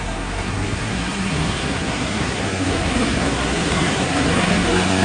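Subaru Impreza G4 2.0i-S's 2.0-litre flat-four boxer engine being revved in park, heard from the cabin. It rises from idle at about 1,000 rpm, climbing steadily in pitch and loudness from about a second in to about 2,500 rpm near the end.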